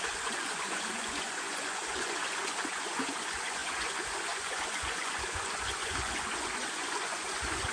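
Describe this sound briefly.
Mountain valley stream flowing, a steady, unbroken rush of water.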